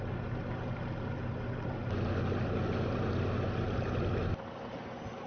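Yamaha 250 V6 outboard motor running steadily under way, with water rushing past the hull. The sound drops suddenly in level about four seconds in, and a sharp click follows near the end.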